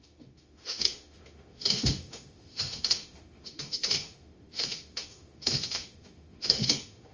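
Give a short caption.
A Great Dane vocalizing in drawn-out barks.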